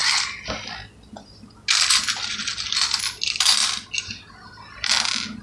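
Small plastic Lego pieces clattering as a hand rummages through a pile of loose bricks, in several short bursts.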